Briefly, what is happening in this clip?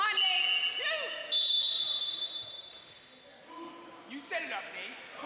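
Several voices shouting and calling out in an echoing gymnasium, with occasional thuds.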